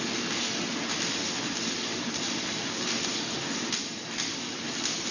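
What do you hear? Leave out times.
Electric welding arc on 16-inch heavy-wall pressure pipe, burning without a break: a steady crackling hiss with constant small pops and a low electrical hum.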